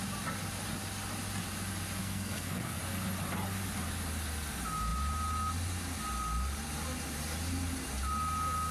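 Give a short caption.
Caterpillar wheel loader's diesel engine running and working under load.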